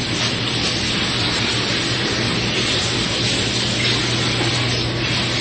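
Steady background noise: a constant low hum with an even hiss over it, without a clear break or distinct knock.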